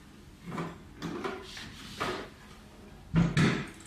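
Parts of a hand-push vegetable seeder being handled and fitted: a few light knocks and rattles, then a sharper, louder knock about three seconds in as the white chain cover is set into place on the frame.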